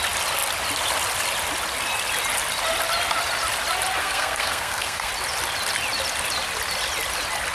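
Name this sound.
river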